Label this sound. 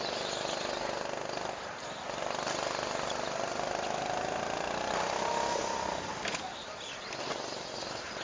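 go-kart engine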